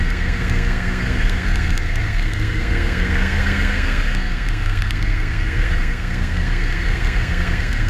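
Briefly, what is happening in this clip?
Yamaha Sidewinder snowmobile's turbocharged three-cylinder four-stroke engine running at trail speed, its pitch rising and falling with the throttle, over a steady rushing noise.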